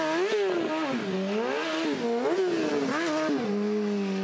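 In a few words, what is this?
motorcycle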